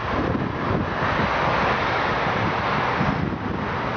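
Airbus A330-300 airliner's Rolls-Royce Trent 700 turbofans running at taxi power as it rolls on the taxiway, a steady jet rush that swells in the middle, with wind buffeting the microphone.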